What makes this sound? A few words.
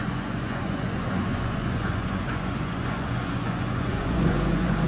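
crane engine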